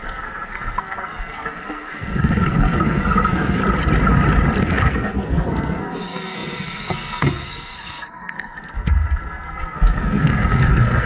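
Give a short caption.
Scuba diver breathing through a regulator underwater: a short hiss on each inhale alternating with a louder rush of exhaled bubbles, about four slow breaths in a steady rhythm.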